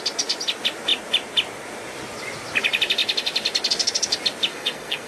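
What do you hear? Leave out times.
Kapas tembak bulbul singing its rapid rattling trills.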